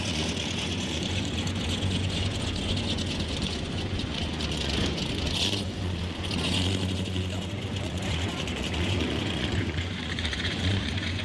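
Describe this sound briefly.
A car engine idling steadily close by, a low even hum, with people talking around it.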